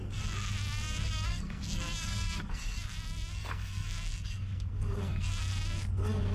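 Bumblebee buzzing as it forages in a pink wild rose flower: a steady low hum. A wavering, higher-pitched sound comes and goes twice over it.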